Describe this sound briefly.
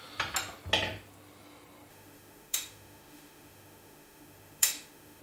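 Metal bonsai tools clatter against each other as they are picked up.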